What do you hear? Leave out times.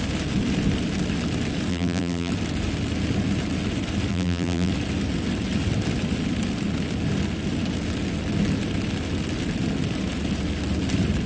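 Steady rumble and wash inside a moving car's cabin in a downpour: the engine and tyres run through standing water on the road, with rain hitting the windscreen and body.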